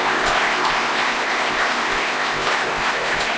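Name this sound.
applause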